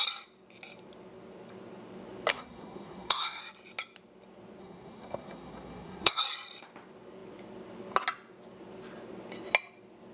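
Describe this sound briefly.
A spoon clinking and scraping against a stainless skillet and a metal muffin tin as sautéed vegetables are scooped out and dropped into the tin's cups.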